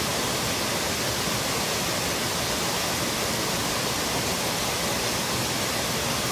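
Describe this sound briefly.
Water pouring over a low river weir into the pool below: a steady, unbroken rush with plenty of hiss.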